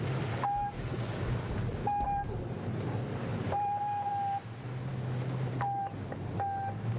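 Personal watercraft engines running at race speed out on the water, a steady low drone over wind and surf noise. A steady high tone sounds five times in short blasts, the third the longest.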